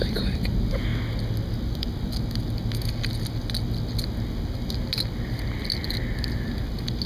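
Scattered small clicks and rustles of hands working a MirrOlure's hooks out of a ladyfish's mouth, with a bump right at the start.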